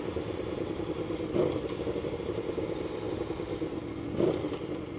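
Aprilia Tuono V4's V4 engine through its GPR Thunderslash exhaust, running steadily while the bike cruises at low road speed, with two brief louder moments about one and a half and four and a half seconds in.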